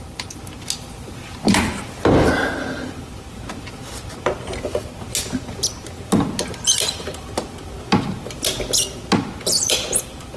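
Two sharp metal knocks about one and a half seconds in, then a scattered run of short clicks and squeaks as a torque wrench on a socket and extension is worked at the engine, tightening a fastener toward 25 newton meters.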